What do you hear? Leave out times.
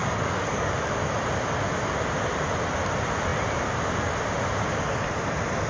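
Waterfall: water rushing steadily down sloping rock ledges into a pool, a constant loud rush of water.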